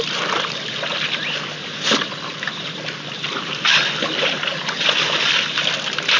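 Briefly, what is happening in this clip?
African elephants drinking and splashing at a waterhole's muddy edge: irregular water splashes and splats over a steady outdoor background.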